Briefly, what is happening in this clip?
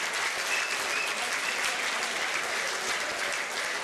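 Large crowd of fans applauding, many hands clapping steadily.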